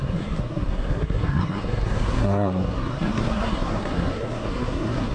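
Single-cylinder KTM Duke motorcycle engine running steadily under way, with wind rush.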